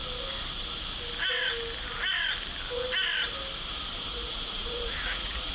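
A crow cawing three times, harsh calls less than a second apart, over a steady high background drone.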